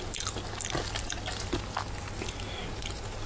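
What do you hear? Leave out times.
Biting and chewing of sauce-glazed pork ribs.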